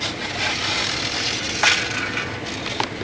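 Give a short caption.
A hot wire scraping and rubbing along a wing-rib template as it is drawn through a foam block, in irregular strokes with many small clicks, over a steady hum.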